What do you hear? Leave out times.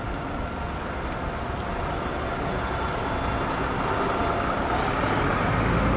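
Double-decker bus driving past on a wet road, its engine hum and tyre hiss growing louder as it passes.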